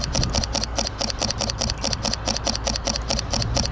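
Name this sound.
camera shutter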